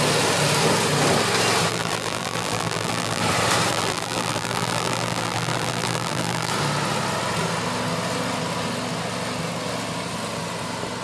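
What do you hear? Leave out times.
Toro TimeCutter ZS4200T zero-turn ride-on mower running steadily while its deck cuts through waist-high meadow grass.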